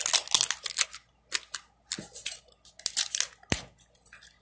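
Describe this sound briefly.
Glossy plastic wrap layer of an L.O.L. Surprise toy ball being peeled and torn off by hand, crinkling and crackling.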